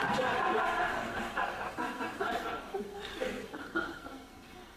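Theatre audience laughing, the laughter dying away over a few seconds into scattered chuckles.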